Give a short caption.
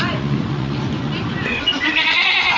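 Goats bleating on and off: about eight separate quavering bleats.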